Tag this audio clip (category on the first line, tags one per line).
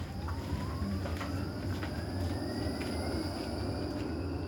Sound effects > Vehicles
Tram
Vehicle
Transportation